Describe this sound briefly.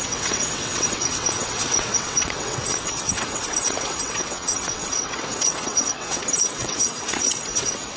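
Footsteps on a paved roadside sidewalk, with cars passing on the road alongside.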